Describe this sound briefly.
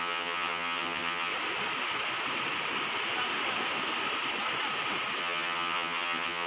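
Piduan Falls and the white-water rapids below it, rushing steadily without a break.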